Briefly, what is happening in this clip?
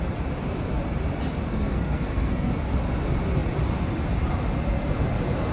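Train rumbling.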